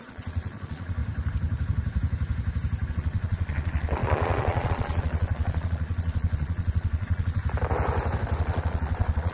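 A small engine running steadily with a fast, even low throb. Two short rushing hisses come about three and a half and seven and a half seconds in as feed is poured from a bucket.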